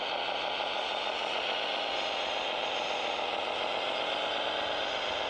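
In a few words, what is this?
RC construction machine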